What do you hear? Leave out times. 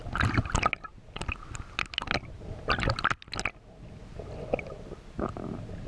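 Underwater sound picked up by a camera in the sea: a constant muffled water rumble with many irregular clicks and knocks.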